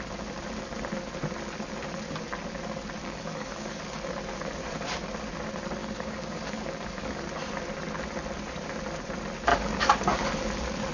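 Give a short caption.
Egg-battered fish fillets braising in broth in a pan, the sauce bubbling and sizzling steadily. A few sharp knocks and scrapes of a cooking utensil against the pan.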